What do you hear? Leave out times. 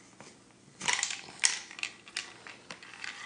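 Reusable sticky lint roller rolling over a cotton t-shirt, its tacky surface crackling as it peels off the fabric.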